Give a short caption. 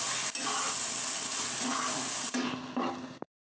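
Chopped tomato sizzling as it fries in spiced masala paste in a non-stick kadai.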